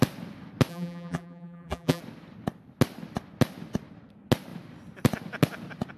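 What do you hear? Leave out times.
Aerial fireworks going off shot after shot.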